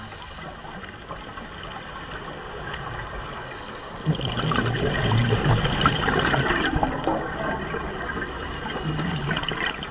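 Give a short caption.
Scuba diver breathing through a regulator underwater.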